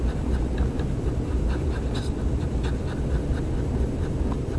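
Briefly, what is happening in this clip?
Brasso metal polish being rubbed by hand over the stainless-steel back of an iPod touch.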